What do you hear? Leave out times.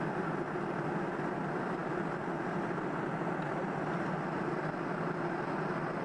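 Steady airliner cabin noise at cruise altitude: the even rush of jet engines and airflow heard from inside the passenger cabin.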